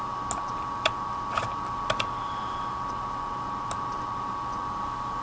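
Scattered computer mouse and keyboard clicks, about eight sharp clicks at uneven intervals, over a steady high-pitched tone.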